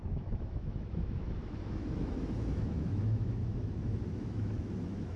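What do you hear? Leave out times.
Bass boat running across the lake: wind rushing over the microphone and water hissing along the hull, over a low engine drone.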